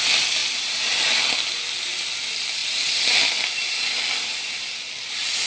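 Butter sizzling in a hot stainless-steel frying pan for pancakes: a steady hiss that swells and eases, dipping briefly about five seconds in.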